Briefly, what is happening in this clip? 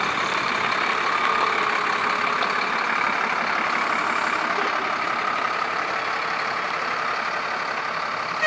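A fire truck's reversing alarm beeping steadily as it backs up, one short tone repeated over and over.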